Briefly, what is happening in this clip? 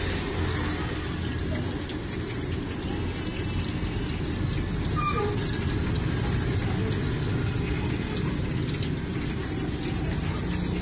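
Battered tempeh (mendoan) frying in a large wok of hot oil: a steady sizzle.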